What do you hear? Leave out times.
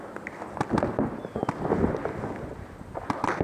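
Paintball markers firing in rapid strings of sharp pops.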